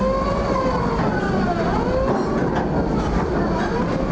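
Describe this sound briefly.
Narrow-gauge steam train rolling along, its cars rumbling over the rails with a clickety-clack.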